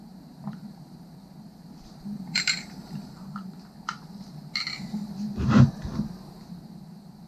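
A person drinking from a glass: quiet sips, swallows and small mouth clicks, with a louder short throat or mouth sound about five and a half seconds in, over a faint low room hum.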